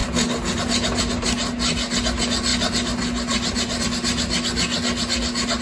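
Guitar nut files rasping back and forth in the string slots of the nut, deepening them to lower the strings at the first fret: quick, steady strokes over a steady low hum.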